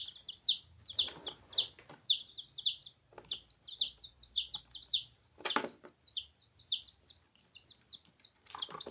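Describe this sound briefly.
Young chicks peeping continuously.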